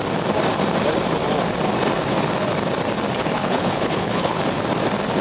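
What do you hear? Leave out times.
Steady cabin noise inside a BAe Avro RJ85 airliner on its approach: an even rushing of airflow mixed with the hum of its four Lycoming LF507 turbofan engines, holding at one level.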